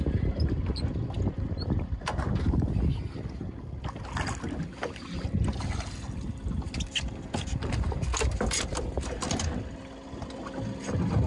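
Low rumbling noise of wind on the microphone and water against a boat's hull, with a few sharp knocks and clatters on the boat. The knocks come thickest near the end.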